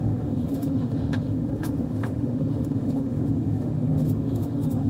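A few faint, separate snips of small scissors over a steady low hum.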